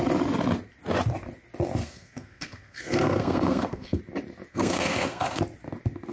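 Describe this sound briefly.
A cardboard shipping box being opened by hand: a box cutter slitting the packing tape, tape tearing and the box and flaps knocked about in irregular bursts.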